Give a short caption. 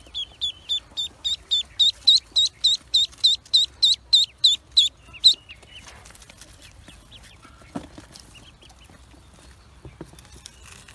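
Ducklings peeping.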